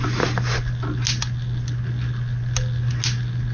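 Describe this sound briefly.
Ignition spark snapping at a grounded test plug on an Enjomor 6cc hit-and-miss model engine, as the trigger is tripped by hand.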